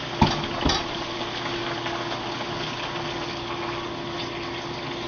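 Pasta cooking water poured into a frying pan of hot olive oil and vegetables, then simmering steadily, with two light knocks about half a second and half a second in and a steady low hum underneath.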